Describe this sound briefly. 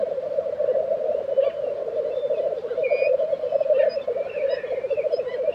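Black grouse lek: the continuous rolling, bubbling call of displaying black grouse cocks, with a couple of short hisses as the cocks challenge each other.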